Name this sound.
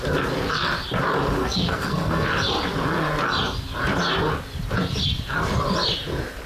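puppy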